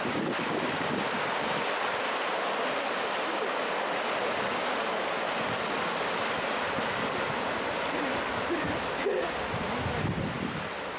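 Steady rush of ocean surf breaking and washing toward shore, mixed with wind buffeting the microphone in low rumbles. There is a brief louder thump about nine and a half seconds in.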